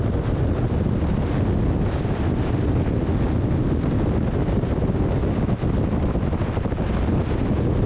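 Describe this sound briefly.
Wind buffeting the microphone aboard a ship at sea, a steady low rush, with the wash of choppy open water beneath it.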